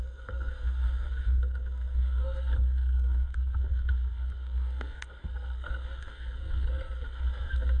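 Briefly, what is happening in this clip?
Muffled riding noise of a mountain bike on a wet dirt trail, picked up by a GoPro Hero3 in its waterproof housing: a low rumble with scattered clicks and rattles.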